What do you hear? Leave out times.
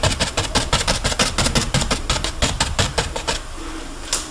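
A paintbrush loaded with oil paint stroked rapidly back and forth on a stretched canvas.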